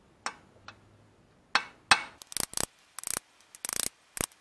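Hammer striking a 22 mm socket held against a pilot bearing, tapping the bearing into the centre of the flywheel with sharp metallic knocks: a few single taps, then a quicker run of blows from about two seconds in.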